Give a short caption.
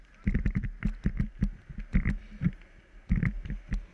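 Wind buffeting a moving microphone, with irregular knocks and thumps from a downhill skateboard run on asphalt.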